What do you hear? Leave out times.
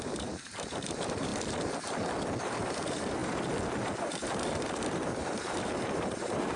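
Wind buffeting the microphone over the rumble of a YT Capra enduro mountain bike's tyres on a dry dirt trail, with frequent irregular knocks and rattles as the bike hits bumps at speed.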